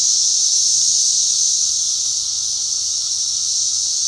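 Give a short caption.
Chorus of Brood X periodical cicadas.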